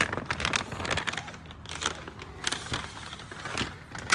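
Crackling, rustling handling noise: a run of small clicks and scrapes, with a louder burst near the end.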